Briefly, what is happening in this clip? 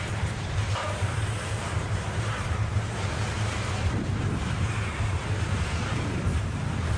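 Loaded coal hopper cars of a CSX freight train rolling past: steel wheels on rail making a steady low rumble.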